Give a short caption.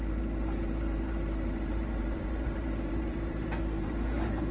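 Mini excavator's diesel engine running steadily, its note shifting as the arm and bucket work.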